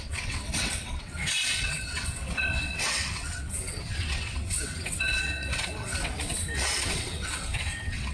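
Heavy steel chains hanging from a homemade barbell of rusty steel discs clinking and rattling as the bar moves through squats and lunges. Twice the metal gives a short clear ring.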